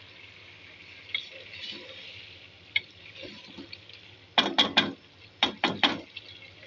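Chickpeas simmering with a steady hiss in a pressure-cooker pot, their cooking water nearly boiled off. A bit over halfway through, a spoon stirs them and knocks against the pot in two quick clusters of three or four strikes.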